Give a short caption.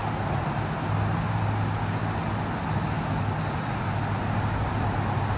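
Hubsan X4 micro quadcopter's propellers buzzing steadily in flight, heard over a continuous outdoor rush with a low hum underneath.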